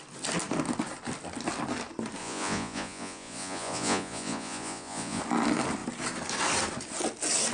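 Cardboard shipping box being handled and torn open by hand: an irregular run of scraping, crinkling and tearing cardboard.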